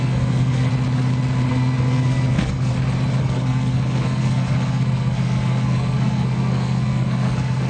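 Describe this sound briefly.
Hot rod's engine droning steadily while cruising at highway speed, heard from inside the car, over a steady hiss of rain and wet-road noise.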